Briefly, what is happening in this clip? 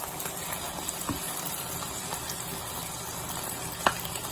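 Ham slices and fried eggs sizzling softly in a nonstick frying pan.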